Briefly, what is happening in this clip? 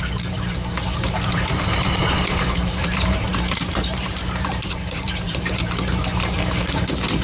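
A screwdriver working the silver terminal screw of a household electrical outlet while the plastic receptacle is handled: scattered small clicks, ticks and scrapes over a steady low hum.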